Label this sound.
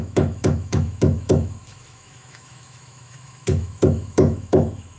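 hammer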